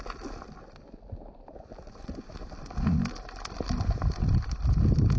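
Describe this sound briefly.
Underwater water noise.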